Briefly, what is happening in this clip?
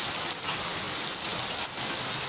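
Heavy rain falling steadily on a wet street and pavement, an even hiss with drops hitting close by and water pouring off roof edges.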